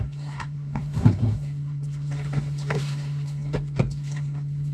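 Vegetables being rinsed under a running kitchen tap: scattered light splashes and knocks of produce against plastic bowls and a metal sink, over a steady low hum.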